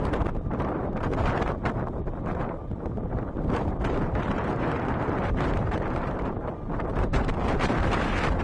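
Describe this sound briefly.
Wind rushing over the microphone of a camera riding on a high tower swing ride as it circles.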